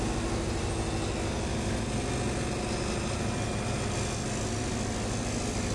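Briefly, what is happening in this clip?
Small boat's engine running steadily under way on the river, with no change in speed.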